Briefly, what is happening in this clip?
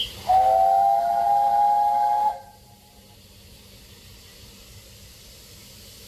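Two short high peeps.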